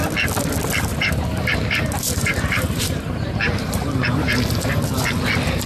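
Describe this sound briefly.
Ducks quacking repeatedly in short, scattered calls, over a steady low background rumble.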